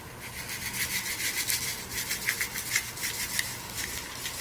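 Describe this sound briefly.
Herb salt shaken from a shaker onto a raw beef steak.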